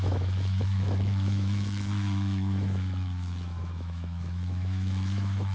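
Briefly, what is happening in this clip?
Mini monster truck engine running at high revs as the truck spins donuts in snow.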